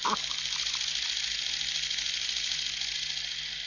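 A man's hearty laugh trails off in the first half-second, then the faint, high, fast-rattling whir of a spinning paper pinwheel, which slowly fades away.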